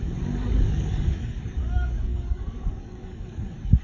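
Ford Ranger Raptor pickup's engine running with a low, steady rumble as the truck is towed out of slippery mud, with faint voices and a short low thump near the end.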